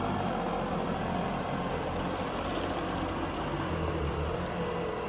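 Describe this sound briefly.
Yeedi K700 robot vacuum running: its suction fan whirs steadily with a faint whine as it drives forward across carpet under remote control.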